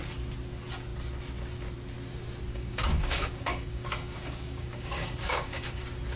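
Handling noise of cables and plastic connectors being worked loose inside a Macintosh SE/30's metal chassis: rubbing and scraping with a few sharp clicks and knocks, the loudest about two and a half seconds in, over a steady low hum.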